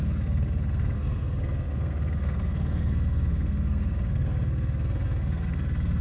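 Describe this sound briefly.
A fishing boat's engine running steadily.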